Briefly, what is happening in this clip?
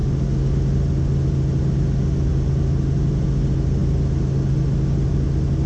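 Helicopter in flight: a steady, even drone with a strong low hum.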